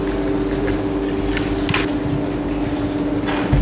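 A steady low hum of two pitches in the hall's sound, with a faint click about two seconds in and a heavy low thump near the end.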